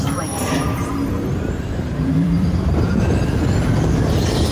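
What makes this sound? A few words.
ride vehicle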